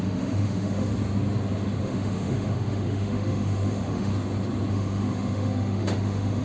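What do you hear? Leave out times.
Steady low hum of bakery machinery running, with scattered light knocks and taps as a wooden rolling pin flattens dough on the counter.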